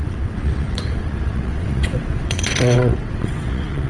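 A quick cluster of light metallic clinks a little past halfway, with a couple of fainter clicks before it, from a screwdriver and small spinning-reel parts being handled on a stone countertop.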